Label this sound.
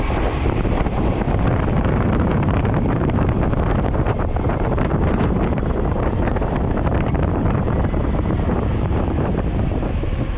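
garbage truck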